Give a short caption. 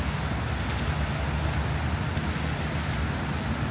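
Strong wind buffeting the microphone: a steady low rumble with a fainter hiss above it.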